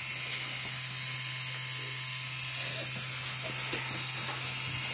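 Electric tattoo machine with a Sharpie marker clamped in place of a needle, running with a steady buzz as it draws on skin.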